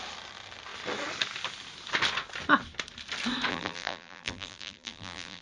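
A sheet of frisket paper, a thin plastic masking film, crinkling and rustling as it is laid and smoothed by hand over a painted canvas, with uneven small crackles.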